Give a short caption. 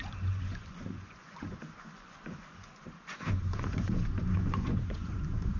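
Kayak moving through the water.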